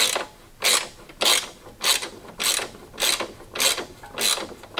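Ratchet wrench clicking in steady back-and-forth strokes, about nine evenly spaced bursts a little over half a second apart, tightening a bolt into a nylon lock nut.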